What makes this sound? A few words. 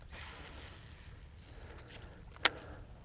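lake ambience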